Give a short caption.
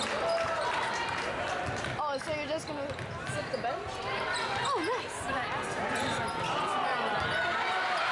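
Basketball bouncing on a hardwood gym floor during play, under the steady chatter of many spectators' voices in a large gym.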